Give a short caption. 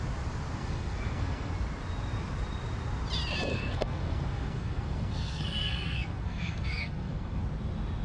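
Kitten meowing.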